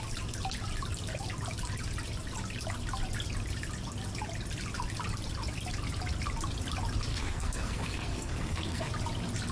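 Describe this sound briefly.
Water dripping from a leaking tap into a concrete sink: many small, irregular drips over a low steady hum.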